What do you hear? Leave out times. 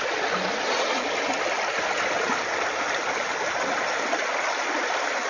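Fast-flowing river water rushing and churning over rocks in a shallow riffle, a steady, even rush.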